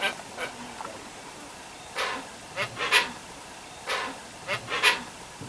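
Hoatzins calling: short, rasping calls in quick runs of two to five, a run every second or two.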